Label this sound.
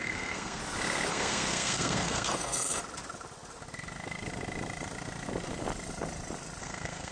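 ATV engine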